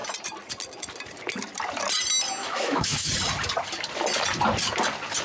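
Hard clinks and scrapes of barnacles being pried off shoreline rock in a crevice, with seawater washing among the rocks from about two and a half seconds in.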